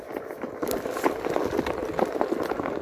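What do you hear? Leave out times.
Onewheel electric board rolling along a forest trail: a steady rumble from the tyre on the ground, broken by frequent small crackles and knocks.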